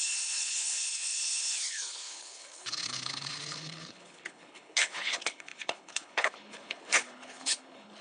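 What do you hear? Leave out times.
Angle grinder trimming a small mounting bracket.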